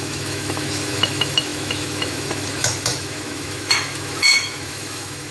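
A spoon scraping spices off a plate into a non-stick pan of mutton and stirring, with light taps and clinks against the plate and pan and one louder ringing clink about four seconds in. A steady low hum runs underneath.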